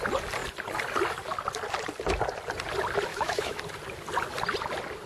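Kayak paddle strokes: the blades dip into the water with small, irregular splashes and drips.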